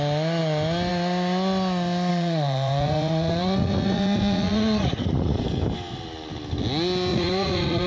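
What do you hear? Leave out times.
Stihl MS 271 two-stroke chainsaw cutting through a log at full throttle, its engine pitch sagging and recovering again and again as the chain loads up in the cut.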